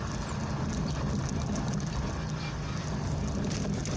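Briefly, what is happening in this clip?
Car engine and tyre noise heard from inside a moving car's cabin, a steady low drone.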